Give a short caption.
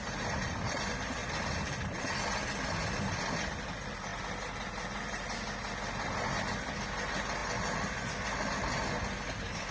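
KAMAZ-43118 truck's V8 diesel engine running hard while the truck works through deep snow, its note swelling and easing several times.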